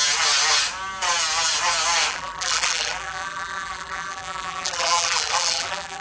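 Dremel rotary tool grinding a dog's toenails: a steady electric motor whine, with a loud hissing grind each time the bit is pressed to the nail, about four passes. The whine fades out near the end.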